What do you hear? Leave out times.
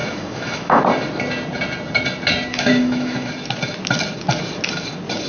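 Hands pressing and rolling soft dough on a countertop.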